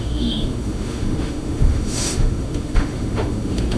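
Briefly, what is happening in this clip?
Handling and movement noise as a person moves about and picks up a hand weight.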